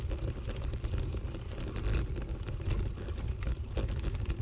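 Bicycle riding over a dirt forest path: a steady low rumble of wind on the microphone and tyres on the ground, with scattered small clicks and rattles, and one sharp click near the end.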